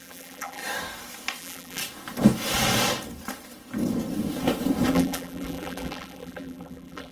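A person getting up and moving about: small clicks, a sharp knock about two seconds in followed by a brief rustle of clothing, then more bumps and shuffling that die down near the end.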